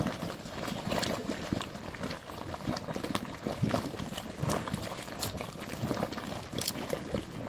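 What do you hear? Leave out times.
Geothermal mud pool bubbling: thick hot mud plopping and popping in a steady, irregular stream of short bursts.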